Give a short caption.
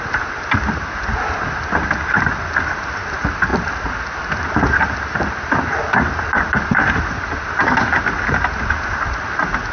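Great Pyrenees dogs scrambling and wrestling on the plank floor of a wooden shelter: irregular knocks, thumps and claw scrapes on the boards.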